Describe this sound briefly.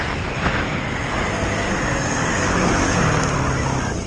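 Yamaha dirt bike engine running hard under the rider.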